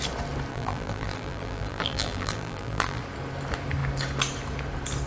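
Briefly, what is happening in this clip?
Close-miked wet chewing and biting of curried chicken, with many small sticky clicks and squelches from bare fingers tearing meat and working rice in curry; quiet, over a faint steady low hum.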